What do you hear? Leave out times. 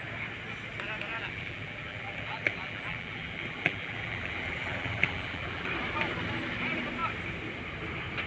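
Small-sided football match on artificial turf heard from beside the pitch: players' distant shouts and calls, with a few sharp knocks of the ball being kicked, over a steady low background hum.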